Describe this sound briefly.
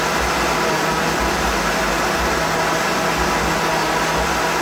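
Electric countertop blender running at speed, blending juice, with a steady motor hum under the whirr of the jar.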